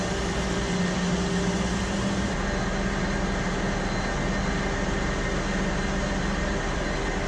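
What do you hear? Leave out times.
Loud, steady engine-room noise of a large ship underway: the running Wärtsilä RT-flex82T seven-cylinder two-stroke main engine and the auxiliary machinery around it, a constant machinery roar with a steady droning hum over a low rumble.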